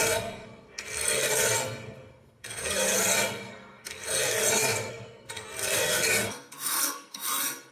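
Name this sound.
file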